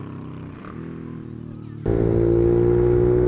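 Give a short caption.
Motorcycle engine revving.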